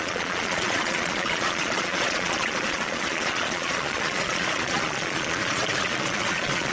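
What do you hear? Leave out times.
Shallow creek running over rocks, a steady babbling rush of water.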